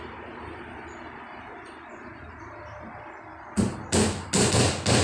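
Hammer driving a nail into a wooden batter board: one blow right at the start, then a quick run of about six blows beginning about three and a half seconds in.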